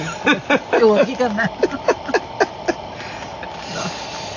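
A person's voice in short pitched bursts, then a run of quick, evenly spaced syllables that trail off. A soft hiss follows about four seconds in.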